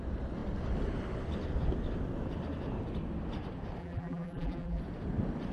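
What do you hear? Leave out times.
Road traffic.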